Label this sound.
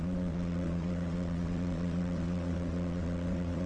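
jet ski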